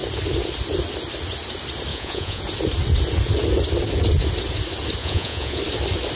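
Outdoor ambience: a steady hiss with uneven wind rumble on the microphone. From about halfway, a rapid, even run of high chirps comes in, about five a second.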